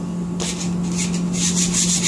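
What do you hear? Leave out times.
Steel knife blade being hand-sanded on abrasive paper.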